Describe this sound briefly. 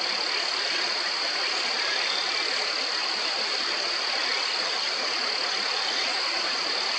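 A steady, unbroken high-pitched chorus of calling animals over a soft even hiss, with no single call standing out.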